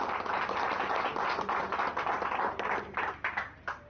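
Audience applauding: dense clapping that thins out after about three seconds into a few scattered claps and then stops.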